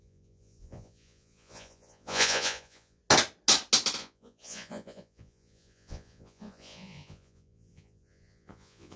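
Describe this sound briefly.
Kitchen handling sounds while making sandwiches on a wooden cutting board: a table knife scraping and tapping on toast, a run of evenly spaced light ticks like a seasoning shaker being shaken, and several sharp knocks and clatters against the board.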